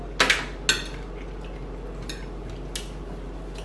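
Forks and utensils knocking against plates while eating: a sharp double clink about half a second in, another just before one second, then a couple of lighter taps later.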